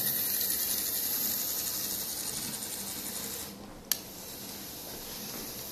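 Small electric motor of an N scale model locomotive running on PWM power along the track, a high hissing whir that slowly fades and stops about three and a half seconds in. A single sharp click comes a moment after it stops.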